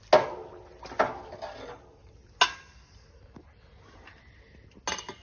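A steel dock pipe knocking against the boat lift's metal frame: four sharp metallic clanks, the first the loudest, the first two ringing briefly.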